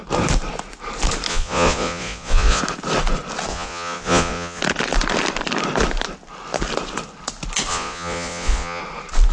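Irregular crunching and rustling of an orienteer's footsteps and legs pushing through forest undergrowth, twigs and brush.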